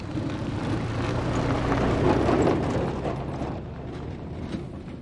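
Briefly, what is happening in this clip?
Cars and a small truck driving past one after another on a gravel road, engines running and tyres crunching over the gravel.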